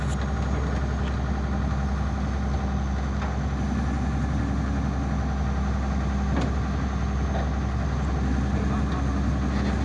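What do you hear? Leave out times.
Hitachi hydraulic excavator's diesel engine running steadily as the boom and bucket work.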